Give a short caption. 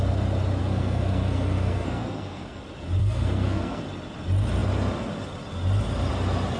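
Nissan Patrol Y61's engine working under load as the SUV crawls up diagonal ruts with its rear air locker off.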